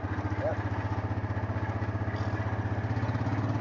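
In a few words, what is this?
engine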